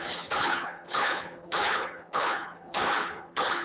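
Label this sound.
hammer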